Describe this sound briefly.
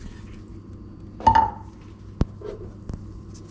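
Saucepan and eggs being handled.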